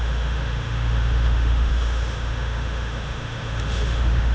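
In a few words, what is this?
boat engine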